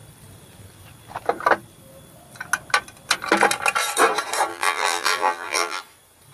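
Clear plastic compartment box being handled: a few sharp clicks, then a dense run of irregular plastic clicks and rattles that stops abruptly about six seconds in.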